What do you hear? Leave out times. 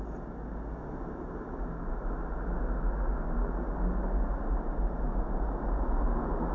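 A car driving.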